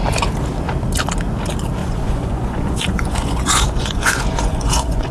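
A person chewing a mouthful of burger and French fries close to a clip-on microphone, with a few short crisp crunches scattered through; another fry goes into the mouth about four seconds in.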